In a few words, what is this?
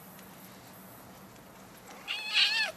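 cat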